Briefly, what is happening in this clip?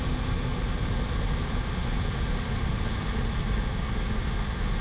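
Steady deep roar of F/A-18 jet engines and rushing air, picked up by a camera mounted on the outside of the jet in flight.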